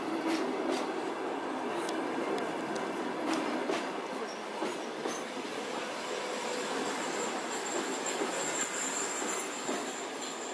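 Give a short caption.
Passenger train coaches rolling slowly past at close range as the train comes into the station, wheels knocking over rail joints. Thin high-pitched wheel and brake squeals come and go as it slows.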